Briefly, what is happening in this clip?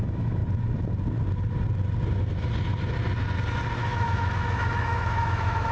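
Union Pacific freight train passing on the rails.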